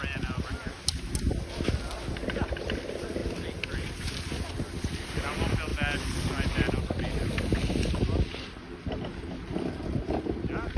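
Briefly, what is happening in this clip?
Wind buffeting a phone microphone on a ski slope, an uneven low rumble that rises and falls.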